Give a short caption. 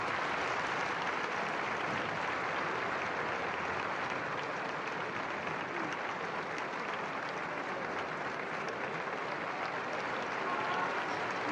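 Opera-house audience applauding steadily and at length right after an operatic duet ends, heard on an old live recording.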